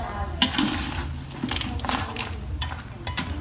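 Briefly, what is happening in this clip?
Long metal spatula scraping and clanking against a steel wok as whole crabs are stir-fried, the hard shells knocking against the pan in irregular sharp clicks and scrapes.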